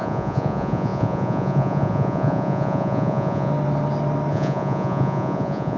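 A vehicle's engine and road noise, heard from inside the vehicle as it drives. A steady low hum fades out near the end.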